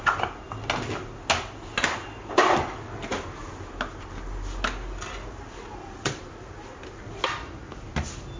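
Scattered sharp knocks and clinks of hard objects being handled on a bakery worktable, a dozen or more at irregular intervals, while dough is portioned by hand.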